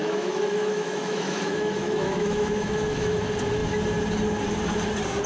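Engine speeding up, its pitch rising, then holding a steady high-pitched drone.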